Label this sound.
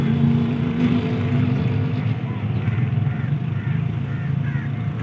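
locomotive engine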